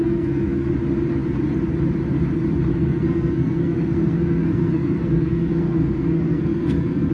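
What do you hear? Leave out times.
Steady cabin noise aboard a Boeing 787-9 Dreamliner taxiing: a low rumble under a constant hum from the engines at taxi power.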